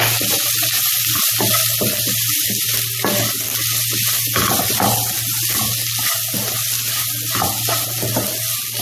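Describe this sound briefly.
Chicken, egg and vegetables sizzling in a nonstick frying pan while a wooden spatula stirs and scrapes through them.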